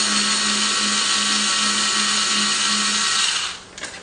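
Small cordless electric screwdriver running steadily at one speed, backing out a T20 Torx screw. It stops suddenly about three and a half seconds in, followed by a few faint clicks.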